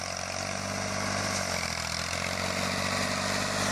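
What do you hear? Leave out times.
Small farm tractor engine running hard under load, its speed rising and falling several times as the tractor pulls a log-lifting rope through mud.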